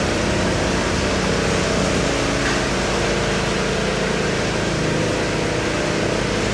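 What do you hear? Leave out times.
Steady running of construction machinery engines at a concrete pour.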